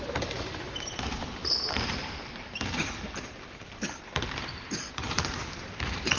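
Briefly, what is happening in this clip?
A basketball bouncing on a hardwood court, with repeated short high squeaks of sneakers on the floor as players run and cut, in a large gymnasium.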